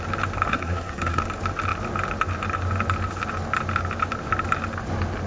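Muffled underwater sound picked up by a GoPro in its waterproof housing: a low steady hum with a scatter of faint crackling clicks.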